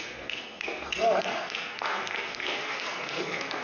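Small audience applauding the end of a poem: a few scattered claps at first, then steadier clapping, with a short voice calling out about a second in.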